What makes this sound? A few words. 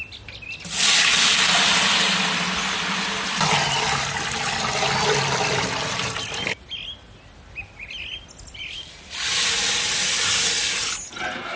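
stirred water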